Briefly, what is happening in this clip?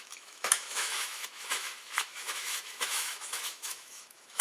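Paper tissue crinkling and rustling as it is rubbed between sticky hands to wipe them, irregular and scratchy.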